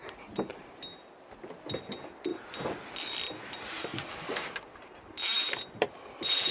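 Spinning fishing reel working against a hooked fish: short bursts of mechanical whirring and clicking from the reel, loudest three times in the second half.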